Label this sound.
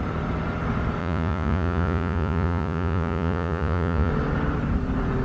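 snowmobile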